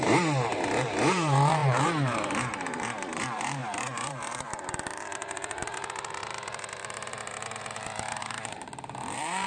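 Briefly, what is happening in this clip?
Two-stroke 30.5 cc gas engine of an RC speedboat running on the water.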